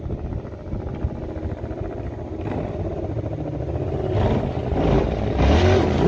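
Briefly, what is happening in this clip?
Yamaha XSR700's parallel-twin engine through a lightly modified stock exhaust, running and revving as the bike rides off and away. It rises and fades as the bike moves about.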